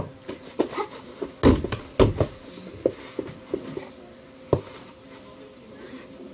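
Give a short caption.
Irregular thuds and knocks of a one-on-one game on a mini basketball hoop: the ball bouncing and hitting the backboard and rim, and feet landing on the floor.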